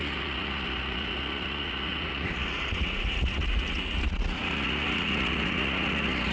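Portable engine-driven high-pressure air compressor running steadily while it fills a paintball compressed-air tank. From about two and a half seconds in to past the halfway point, low rumbling bumps sound over it.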